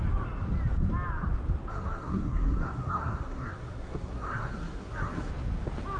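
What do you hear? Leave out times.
Birds calling over and over, many short arched calls overlapping without a pause.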